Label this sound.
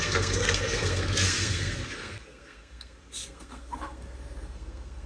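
water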